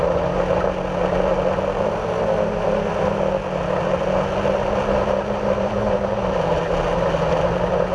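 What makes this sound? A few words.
drone motor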